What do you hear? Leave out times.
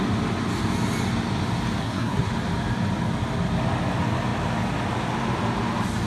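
Steady low background rumble of room noise.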